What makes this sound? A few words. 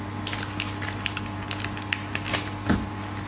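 plastic bag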